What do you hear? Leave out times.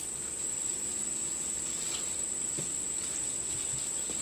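A silicone spatula stirring thick batter in a stainless steel bowl, with a few faint scrapes and taps against the bowl. A steady high-pitched whine runs underneath.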